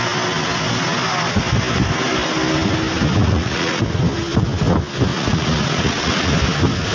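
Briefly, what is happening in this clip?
Wind buffeting the microphone over the steady running and road noise of a moving vehicle.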